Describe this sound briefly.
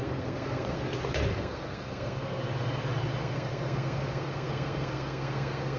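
Steady mechanical hum of a room appliance.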